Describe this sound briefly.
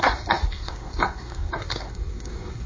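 A dog nosing at a plastic treat-puzzle toy, spinning its plastic cups: irregular clicks and knocks of plastic, with wet licking sounds between them.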